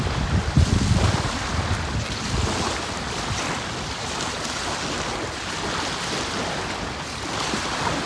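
Wind on the microphone over the steady wash of the sea against a rocky shore, gusting hardest in the first second or two.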